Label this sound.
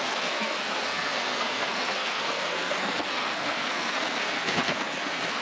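stream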